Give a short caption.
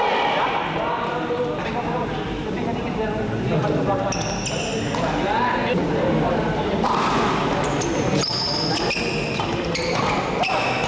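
Badminton doubles rallies in a reverberant sports hall: rackets strike the shuttlecock again and again, with sharp, hard smash hits. Voices of players and onlookers run underneath.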